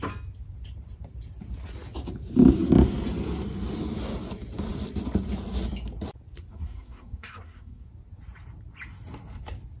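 Cardboard being handled and pressed into place: light scratching and rustling with small taps, and a louder stretch of rubbing and scraping from about two and a half seconds in that stops abruptly about six seconds in.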